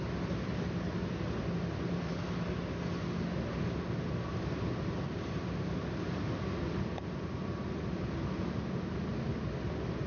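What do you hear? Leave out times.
Pusher tug's diesel engines running steadily in a constant drone, mixed with the wash of water churned up along its hull as it pushes a barge past.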